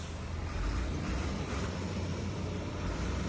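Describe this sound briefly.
Heavy diesel earthmoving machinery running, its engine swelling and easing in level.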